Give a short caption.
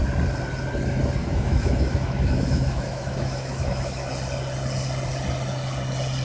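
Case International 2022 cotton picker running while harvesting: a steady diesel engine drone with a constant low hum.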